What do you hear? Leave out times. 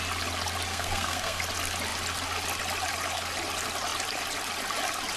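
Steady rushing, trickling sound of running water with fine scattered ticks.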